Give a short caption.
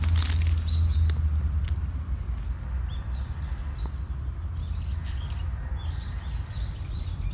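Outdoor park ambience.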